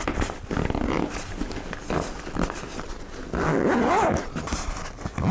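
Zipper on a gear-bag pocket being pulled, with a longer pull about four seconds in and a shorter one near the end, among rustling and small knocks from the gear being handled.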